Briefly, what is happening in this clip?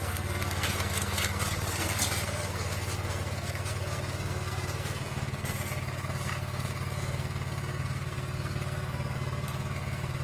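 Honda track-drive snowblower's engine running steadily while the machine climbs aluminum loading ramps into a pickup bed.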